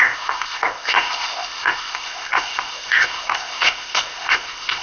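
Metal spoon beating yogurt and ground spices in a steel bowl, clinking against the bowl's sides in sharp, irregular taps, about three a second.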